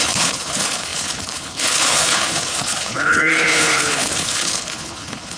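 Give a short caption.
Plastic garbage bag crinkling and crackling as the raked grass packed inside is pressed and squeezed to force the air out.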